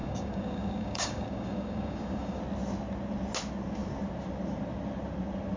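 A rubber band snapping sharply twice, about two and a half seconds apart, as a cat's paw plucks it, over a steady low hum.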